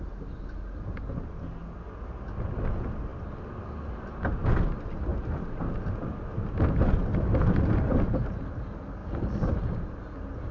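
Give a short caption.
Car driving on the road, picked up by a dashcam's microphone: a steady low rumble of road and engine noise that swells and eases, with a few short thumps now and then.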